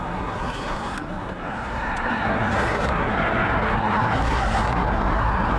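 Road traffic passing on the bridge: a steady tyre-and-engine rush with a low rumble, growing louder about two seconds in as a vehicle comes closer.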